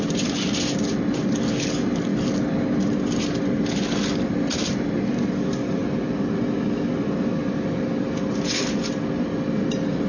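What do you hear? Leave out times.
Wooden skewers clicking and scraping against a foil-lined baking sheet and a ceramic plate as skewered bacon-wrapped smokies are lifted off and set down, with foil crinkling.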